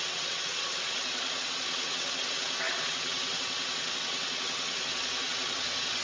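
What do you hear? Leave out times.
Bridgeport Torq-Cut TC4G CNC vertical machining centre homing its axes to find its reference points, with a steady mechanical hiss.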